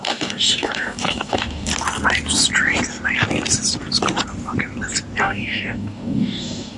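A man whispering close to the microphone, his speech breathy and broken by frequent sharp mouth clicks, trailing off near the end.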